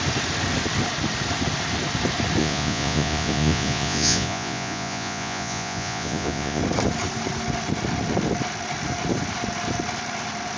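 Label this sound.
motor rickshaw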